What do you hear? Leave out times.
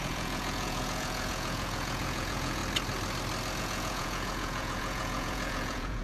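New Holland T7030's six-cylinder diesel idling with a steady low hum.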